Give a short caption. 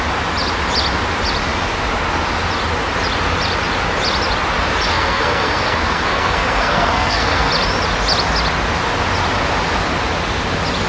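Steam locomotive No. 705 rolling slowly, with a low rumble and a steady steam hiss. Short high clicks come and go.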